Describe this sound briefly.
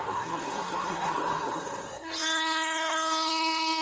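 Train horn sounding in long held blasts.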